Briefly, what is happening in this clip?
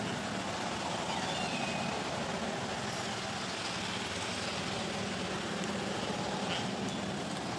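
Steady low rumble of distant motor traffic, with a few faint short high chirps.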